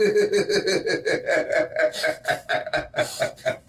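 People laughing hard, in quick breathy bursts about four a second.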